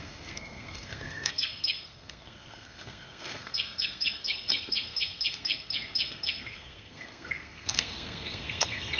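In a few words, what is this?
bird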